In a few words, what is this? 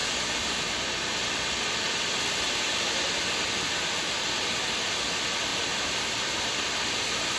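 propeller plane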